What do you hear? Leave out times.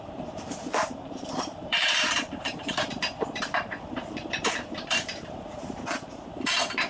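Hand tools clinking and knocking against the steel parts of a tractor.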